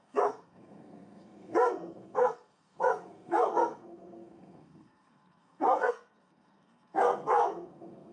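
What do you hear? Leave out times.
Dogs barking in repeated bouts, sharp barks in runs of two or three mixed with longer, lower drawn-out barks, with short quiet gaps between bouts.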